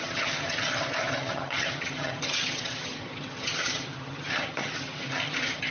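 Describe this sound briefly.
A spoon stirring a dry mix of cinnamon sugar, raisins and chopped walnuts in a mixing bowl: uneven scraping and rustling, with a few sharp clicks of the spoon against the bowl.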